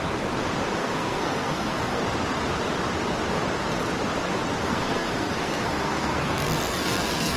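Mountain stream rushing steadily over rocks, an even wash of water noise, with a brief brighter hiss near the end.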